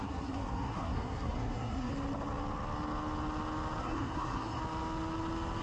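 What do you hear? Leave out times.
Sport motorcycle engine running at highway cruising speed.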